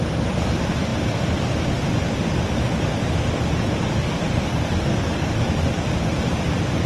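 Steady rushing of water pouring out of a drainage outlet into a ditch.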